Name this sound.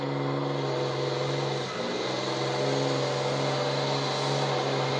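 truck engine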